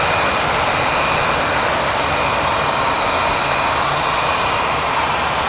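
Jet airliner engines running steadily: an even rushing noise with a faint high whine over it.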